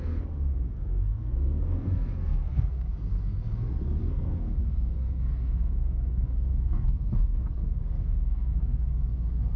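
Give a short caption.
A 2005 Opel Meriva's 1.4-litre 90 hp petrol four-cylinder and the road under the car, a steady low rumble while driving.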